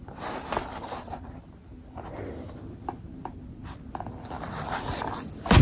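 Rustling and light taps of a large hardcover picture book being handled and lowered, with its paper pages shifting, then one loud thump near the end as the book comes down.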